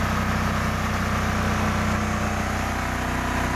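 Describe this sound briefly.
Engine of a newly built band sawmill running steadily under load while the blade saws a log lengthwise. The engine note shifts in pitch a few times.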